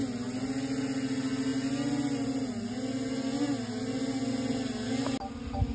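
Small folding camera drone's propellers whining as it lifts off and hovers, the pitch wavering up and down with the throttle. Shortly before the end this gives way to a steadier hum with light, regular ticks.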